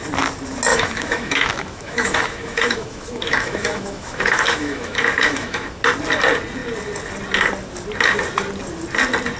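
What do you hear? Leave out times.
Round plastic cat toy clicking and clattering irregularly as a cat bats and paws at it, over a faint steady hum.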